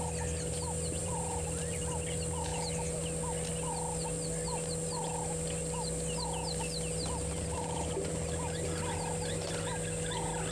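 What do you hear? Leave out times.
Birds calling.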